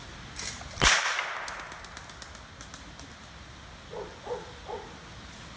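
One sharp, loud crack about a second in that rings away over about half a second, with a softer rustle just before it. Three short, fainter sounds follow near the end.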